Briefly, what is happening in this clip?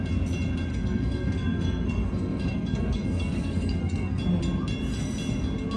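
Passenger coaches of a Coaster commuter train rolling steadily past a grade crossing, their wheels clicking over the rail joints.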